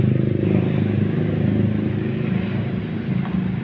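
An engine running steadily with a low-pitched hum, loudest at the start and easing slightly after about a second.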